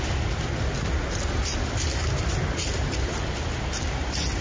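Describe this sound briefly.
Hiking footsteps crunching through dry leaves and twigs: a run of irregular, crisp crackles over the steady rush of a creek running high.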